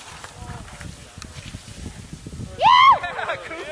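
A person's loud, high-pitched whooping shout about three seconds in, rising and then falling in pitch, followed by shorter hoots, over a low rumble of wind and movement on the microphone during the run.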